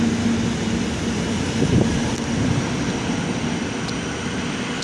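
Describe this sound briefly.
An EP07 electric locomotive hauling a passenger train approaches and passes underneath, its running noise growing louder.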